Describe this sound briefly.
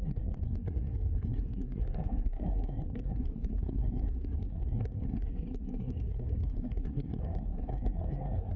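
Steady low rumble of wind buffeting a camera microphone as it moves quickly along a rough path, with a constant fine rattling underneath.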